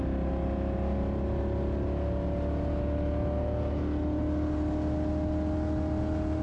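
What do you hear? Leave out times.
Donzi 18 speedboat's NASCAR V8 engine running hard under way.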